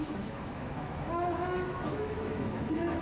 U Eberswalder Str. (Berlin), Berlin, Deutschland - UEberswalderStrasse20220408
8 April 2022